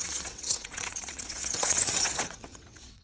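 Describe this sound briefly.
Loose costume jewelry and beads being handled and sorted by hand, the pieces clinking together amid rustling.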